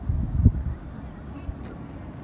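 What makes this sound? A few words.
handling noise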